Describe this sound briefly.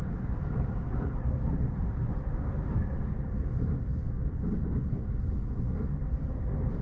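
E231-series electric commuter train running at speed, heard inside the upper deck of its bilevel Green car: a steady rumble of wheels on rail, with faint humming tones that shift in pitch a few times.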